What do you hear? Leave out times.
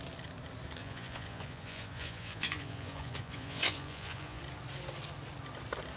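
Insects trilling steadily in one high, unbroken tone, broken by a few sharp knocks.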